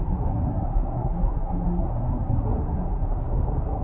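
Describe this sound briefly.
Interior cabin noise of a Kia Optima Plug-in Hybrid at motorway speed: a steady, low rumble of road and wind noise.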